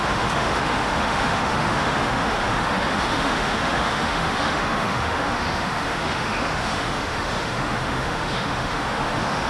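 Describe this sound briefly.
Steady hum of road traffic, with faint short high chirps and ticks scattered through it.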